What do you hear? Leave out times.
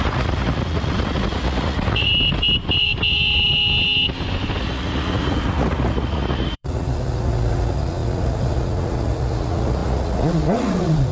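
Motorcycle riding in traffic: the engine running under heavy wind noise on the bike's camera microphone.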